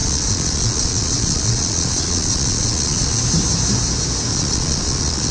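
Steady background noise: a constant high hiss over a low hum, with no distinct events.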